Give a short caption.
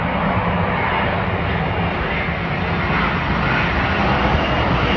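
Twin jet engines of a British Airways Boeing 777-200 on final approach with gear down, a steady jet rumble growing louder as the airliner comes closer.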